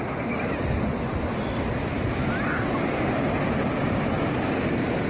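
Ocean surf breaking and washing up a sandy beach, a steady rush of water that swells to its loudest about three and a half to four and a half seconds in.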